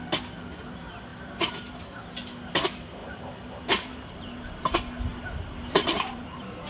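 A hand tool chopping or striking at wood: sharp, crisp blows about once a second, some coming in quick doubles, the loudest about six seconds in.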